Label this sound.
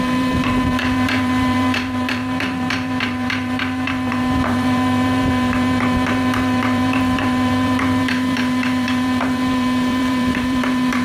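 chisel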